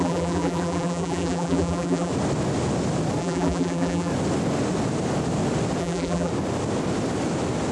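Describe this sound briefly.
Steady rush of a large whitewater river rapid, churning water with no let-up.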